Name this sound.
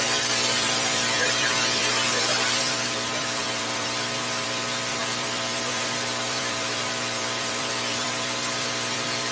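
mains hum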